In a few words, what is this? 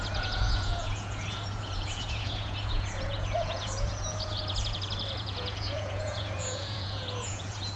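birds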